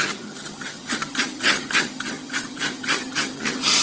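Metal palette knife scraping and smearing oil paint across paper in quick short strokes, about four or five a second.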